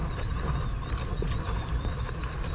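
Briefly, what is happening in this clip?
Small fishing boat at sea: a steady low rumble of wind and boat noise on the microphone, with scattered light knocks throughout.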